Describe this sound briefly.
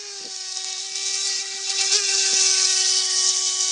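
Feilun FT007 RC speedboat's battery-powered electric motor whining at a nearly steady high pitch as the boat runs across the water.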